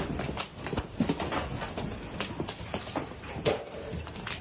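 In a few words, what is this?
hail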